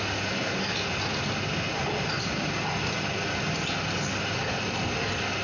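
Electric samosa sheet-making machine running steadily, its motor and rollers pressing out a sheet of dough: a constant low hum and mechanical noise with light ticks now and then.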